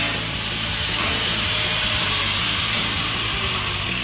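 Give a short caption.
Angle grinder running steadily against the steel firewall of a 1928 Ford Model A, stripping paint and rust from around the old holes before they are welded shut.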